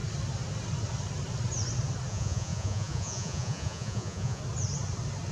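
Outdoor ambience: a steady low rumble under a hiss, with a short high chirp repeating about every second and a half.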